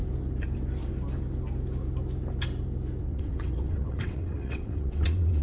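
Person eating with their fingers: soft wet mouth clicks and chewing, with a few sharp ticks, the loudest about two and a half seconds in, over a low steady hum.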